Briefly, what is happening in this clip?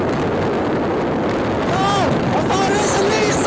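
Steady rushing wind noise on the microphone of a phone filming from a moving motorbike.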